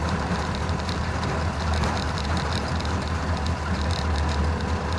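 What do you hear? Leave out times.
Rusi Chariot 175 motorcycle tricycle's engine running steadily under way.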